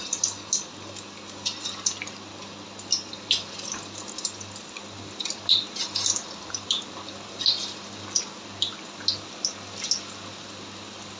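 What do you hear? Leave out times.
Battered chicken pakoras frying in hot oil in a kadai.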